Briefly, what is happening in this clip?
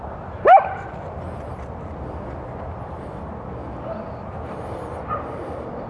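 Canine barking and yipping: scattered short calls.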